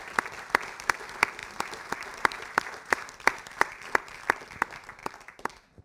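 Audience applauding, with one person's loud claps close to the microphone, about three a second, standing out from the rest. The applause dies away near the end.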